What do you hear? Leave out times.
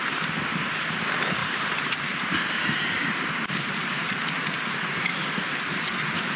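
Steady hiss of rain on the tarp shelter, with a small wood fire crackling and snapping.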